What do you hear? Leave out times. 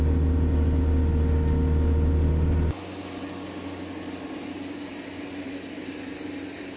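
Kioti RX7320 tractor's four-cylinder diesel engine running steadily while it pulls a chisel plow through the soil.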